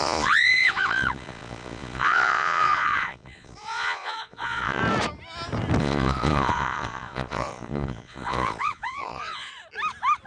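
A young man and woman screaming and laughing as a slingshot ride launches them into the air: high shrieks in the first second or so, a long scream about two seconds in, then breathless laughter and whoops.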